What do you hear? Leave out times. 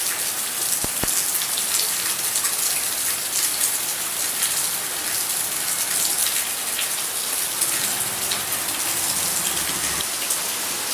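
Steady heavy rainfall, a continuous hiss dense with the patter of individual drops.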